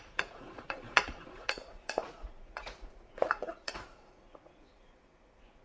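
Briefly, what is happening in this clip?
Kitchenware being handled on a wooden counter: a plate and a metal saucepan clinking and knocking.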